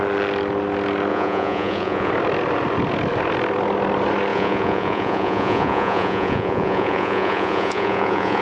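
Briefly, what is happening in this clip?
A helicopter flying low overhead, its rotor and engine running steadily.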